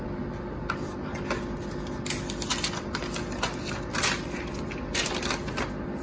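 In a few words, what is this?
paper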